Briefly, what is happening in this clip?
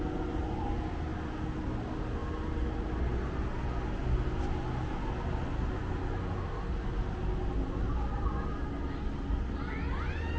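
Outdoor street ambience.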